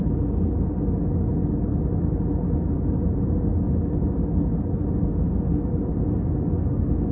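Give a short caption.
Cabin noise of a jet airliner in cruise, heard from a window seat: a steady, unchanging rush of engine and airflow noise with a low hum beneath it.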